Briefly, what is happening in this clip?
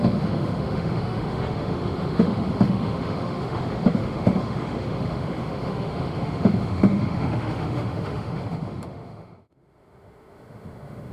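Narrow-gauge passenger coaches rolling past on jointed track.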